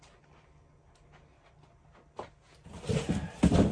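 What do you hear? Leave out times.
Knocks and thuds with rustling from cardboard parcels being moved about.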